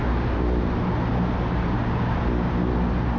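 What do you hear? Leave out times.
BMW R1250 GSA's boxer-twin engine and exhaust running at steady motorway speed inside a road tunnel, the throttle rolled on and off so the exhaust note swells and eases, echoing off the tunnel walls. A steady rush of wind and road noise lies under it.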